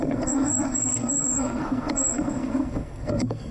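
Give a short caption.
Bicycle riding over rough, cracked asphalt.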